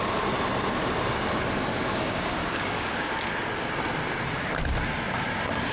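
Air-conditioning blower fan in a 2003 Chevrolet Avalanche's cab, blowing steadily after being switched on. A few short knocks near the end.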